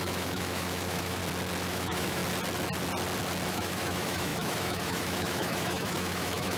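Engine of the MudSkipper, a small wing-in-ground-effect craft, running steadily while it flies low over the water, mixed with loud, even wind rush on the microphone.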